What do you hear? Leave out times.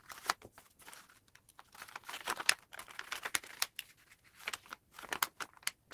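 Kraft wrapping paper rustling and crinkling as it is handled and folded, with tape being peeled and stuck.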